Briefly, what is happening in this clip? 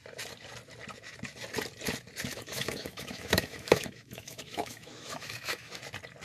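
A dog licking and eating leftover chicken noodle soup with its head inside a plastic tub: a continuous irregular run of wet smacks and lapping, with tongue and teeth clicking against the plastic.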